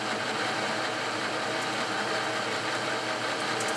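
Metal lathe running steadily, its chuck spinning a steering sector shaft: a constant hum of motor and gearing. A few faint high clicks near the end.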